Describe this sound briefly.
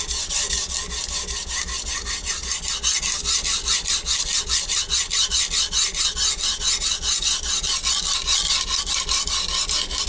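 Hard HAP40-steel chef knife blade stroked quickly back and forth on a wet 120-grit Shapton Glass whetstone: a steady, gritty, rhythmic scraping as the edge is ground to raise a burr.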